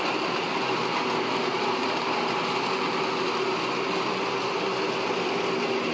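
Coffee wet-mill washing machine running steadily, churning wet coffee beans with water: a constant motor hum over the splash and rattle of the wet beans. A lower hum joins near the end.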